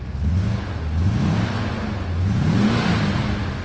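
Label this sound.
truck exhaust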